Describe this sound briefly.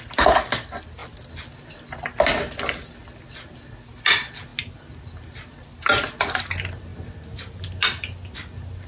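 A serving spoon scooping sticky, sauce-coated dumplings out of a stainless-steel bowl into a glass bowl: scattered clinks and taps of the spoon against the bowls with wet, sticky sounds between.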